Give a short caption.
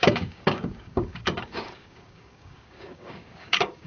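Large locking pliers being fitted onto a rusted A/C compressor clutch: metal clicks, clinks and scraping.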